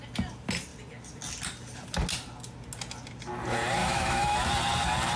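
A few knocks of a metal spoon scraping sour cream into a stainless-steel mixing bowl, then about three and a half seconds in an electric stand mixer starts up and runs steadily, its flat beater churning a thick chicken and cream cheese filling.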